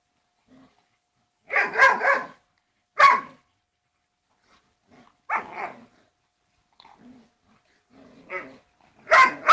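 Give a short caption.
Šarplaninac and shar-pei dogs barking and growling as they play-fight.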